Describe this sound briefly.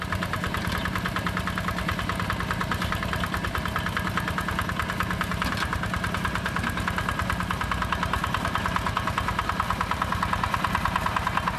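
Single-cylinder Yanmar TF85 diesel engine of a walking hand tractor running steadily under load while plowing a rice paddy, with a rapid, even chugging beat.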